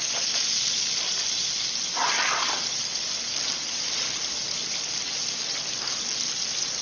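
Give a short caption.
White seabass fillets sizzling steadily as they pan-fry in an olive oil blend.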